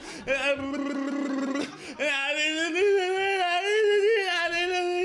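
A voice holding long, drawn-out notes: one of nearly two seconds, then after a short break a higher one that wavers slightly and is held for about three seconds before it cuts off sharply.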